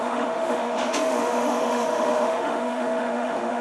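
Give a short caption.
Benchtop drill press running with a steady motor hum while the bit is fed into the metal part in several passes, heard as a high cutting hiss that comes and goes. There are a few sharp clicks.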